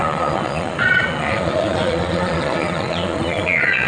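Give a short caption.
Domestic fowl calling now and then.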